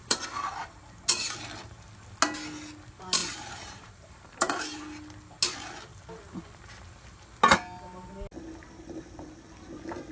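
A spatula stirring and scraping chicken adobo around a wok in about six strokes roughly a second apart, then a sharp clatter against the pan with a brief ring, over the simmering sauce.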